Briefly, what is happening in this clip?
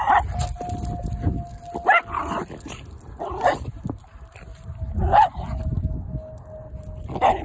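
Small dogs barking and yipping as they play.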